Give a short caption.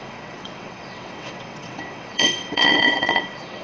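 Wooden chopsticks clicking lightly against a ceramic plate.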